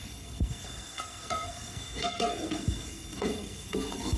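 Steel ladle stirring chopped coriander into spiced potatoes in a large aluminium pot, with about half a dozen sharp metallic clinks and a few dull knocks against the pot. A steady sizzle runs underneath.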